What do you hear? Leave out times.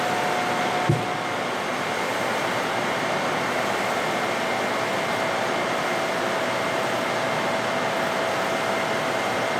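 Steady hiss of running machine-shop equipment.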